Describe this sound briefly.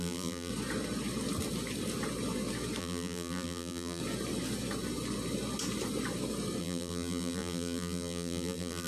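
Steady low rushing kitchen noise, with a few faint clicks and taps scattered through it.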